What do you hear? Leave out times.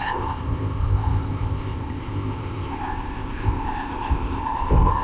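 Side-loader rubbish truck's diesel engine running steadily while its hydraulic arm grabs, lifts and tips a wheelie bin, with repeated squeaks and several sharp clunks.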